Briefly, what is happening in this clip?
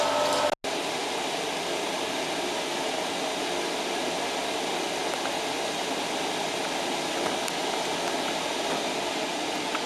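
Pellet burner running with the flame turned up: a steady rushing of its blower fan and burning pellets.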